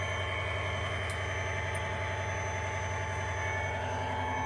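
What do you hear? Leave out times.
A heavy engine or machine running steadily: a constant deep hum with several steady higher tones over it.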